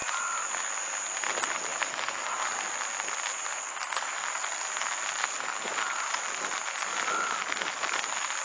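Light rain falling, a steady faint hiss dotted with the ticks of drops, with a few short animal calls now and then.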